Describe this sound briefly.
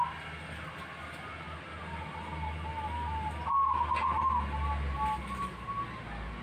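Zebra dove (perkutut) cooing: two bursts of quick, stuttering coo notes.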